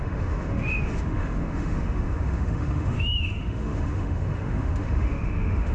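Steady wind rush on a helmet-mounted camera over the rumble of a downhill mountain bike rolling fast down the course, with three brief high-pitched calls over it.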